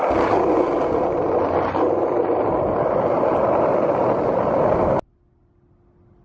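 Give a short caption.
Skateboard wheels rolling fast over asphalt, a steady gritty roar with occasional clacks as the board crosses cracks and seams.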